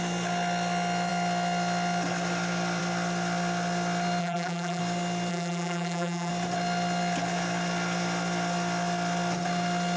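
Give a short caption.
Hydraulic press power unit, the motor driving the hydraulic pump, running steadily with a strong hum.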